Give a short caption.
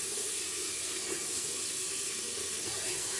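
Potato and bottle-gourd pieces frying with a steady sizzle in a metal pot.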